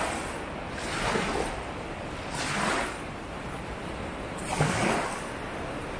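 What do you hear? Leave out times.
Sea waves breaking and washing up a sandy beach: four surges of surf over a steady low rumble of the sea.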